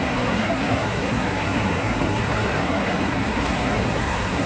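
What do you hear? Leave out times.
Steady rumble and hiss of an N700-series Tokaido Shinkansen train heard from inside the passenger car as it runs slowly into a station on arrival.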